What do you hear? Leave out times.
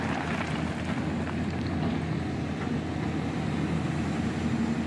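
Loud, steady din of heavy machinery working rock: a Hyundai crawler excavator's diesel engine running under load, with continual rattling clatter of rock.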